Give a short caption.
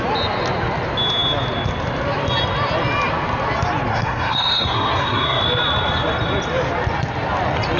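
Indoor volleyball hall with many matches at once: a dense echoing babble of players' and spectators' voices. Volleyballs thud sharply again and again, and short high sneaker squeaks come off the court.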